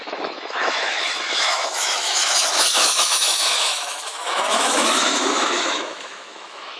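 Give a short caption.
Red Arrows BAE Hawk T1 jet on landing approach passing low overhead.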